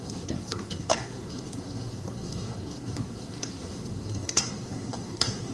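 A metal spoon stirring thick white sauce in a saucepan: scattered soft scrapes and clicks against the pan, with a few sharper clinks at about one, four and five seconds in, over a steady low hum.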